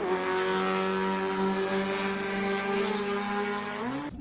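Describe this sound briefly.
Classic Mini's four-cylinder engine at full throttle.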